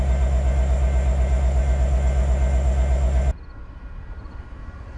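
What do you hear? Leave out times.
Diesel-electric locomotive's engine running steadily close by, a deep rumble with a fast, even throb.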